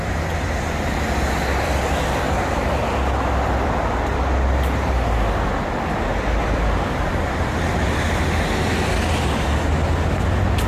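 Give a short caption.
Steady road traffic noise with a low rumble, growing slightly louder along the way.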